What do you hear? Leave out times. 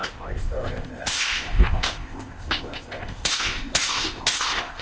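Semi-automatic AR-platform carbine in 300 Blackout firing through a prototype 3D-printed suppressor.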